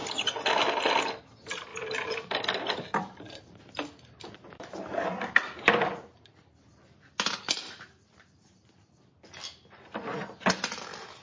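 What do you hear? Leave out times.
Steel pipe clamps clinking and rattling as they are handled and slid along their pipes, with knocks of pine boards on the workbench.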